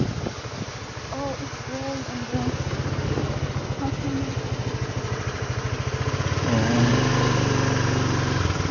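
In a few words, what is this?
motorbike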